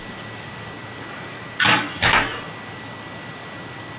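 A match struck against the striking strip of a matchbox: two short scratches about half a second apart.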